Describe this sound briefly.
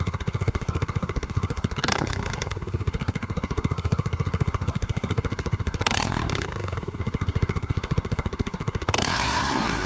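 Bajaj Dominar 400's single-cylinder engine, muffler removed, started from cold.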